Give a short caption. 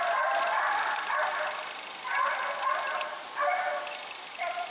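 Hare-hunting hounds baying on a hare's scent: repeated drawn-out cries from several dogs, overlapping at times.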